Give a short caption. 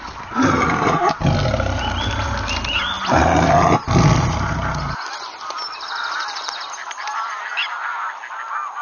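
Forest ambience: a steady background of distant animal and insect sound.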